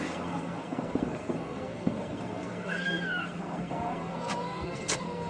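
Outdoor street ambience: a steady low hum like a vehicle engine running, under a murmur of distant voices. About two and a half seconds in there is one short arched high call, and near the end two sharp clicks.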